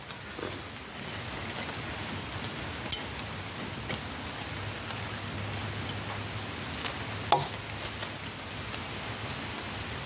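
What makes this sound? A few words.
pouring water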